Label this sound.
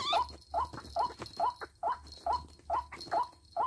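waterhen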